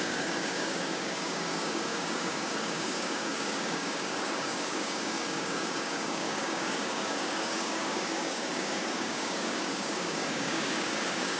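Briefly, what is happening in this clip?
CNC plasma cutter cutting steel plate: a steady, loud hiss from the torch, with faint steady tones running through it.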